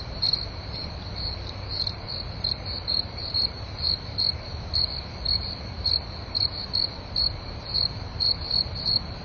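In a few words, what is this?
cricket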